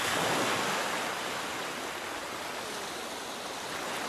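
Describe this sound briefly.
Small waves washing onto a sandy beach.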